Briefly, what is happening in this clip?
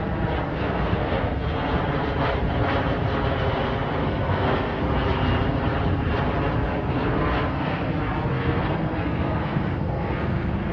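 Twin-engine jet airliner climbing out after takeoff.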